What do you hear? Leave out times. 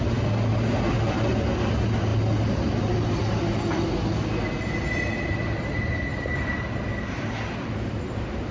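SBB Stadler KISS double-deck electric train moving slowly along the platform close by: a steady rumble of wheels and running gear with a low electric hum.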